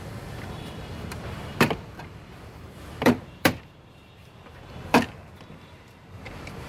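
Plastic retaining clips of a Tata Tigor's door trim panel popping loose as the panel is pried off with a screwdriver and pulled away by hand: four sharp snaps, one about one and a half seconds in, two close together about three seconds in, and one more about five seconds in.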